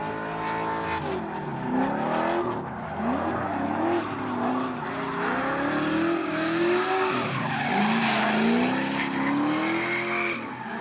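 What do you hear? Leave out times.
Drift cars sliding on track: engines revving, with the pitch rising and falling again and again, over continuous tyre squeal.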